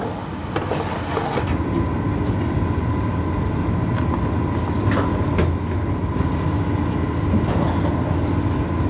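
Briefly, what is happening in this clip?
Steady rush of a commercial kitchen's high-flame gas burner, with a metal ladle now and then knocking and scraping in a heavy frying pan.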